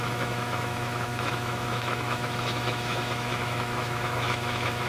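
Low, steady hum from the water around a CRT electron gun submerged in water as AC current passes through it, with a fine crackling fizz of the water bubbling and boiling on the electrodes.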